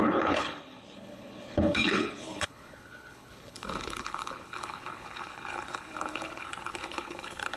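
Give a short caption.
Plastic scoop knocking and scraping in a glass jar of ground coffee, a quick run of clinks and clatters.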